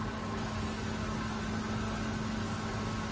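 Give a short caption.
Large commercial bowl dough mixer running, a steady motor hum with a held whine over a churning rumble as it works a batch of bread dough.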